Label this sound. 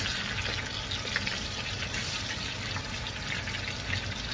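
frying food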